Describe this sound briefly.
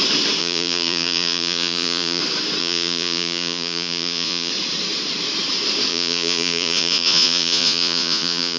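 Loaded flatcars of a freight train rolling past, a steady rumble and rattle of wheels on rail.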